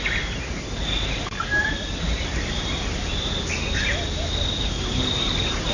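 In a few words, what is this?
kingfisher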